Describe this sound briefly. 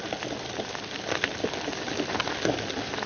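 Light rain falling outdoors: a faint steady hiss with scattered sharp ticks of drops hitting surfaces.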